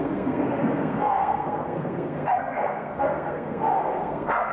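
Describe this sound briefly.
Staffordshire bull terriers barking and yelping now and then, about seven short barks scattered through, over a steady murmur of crowd chatter.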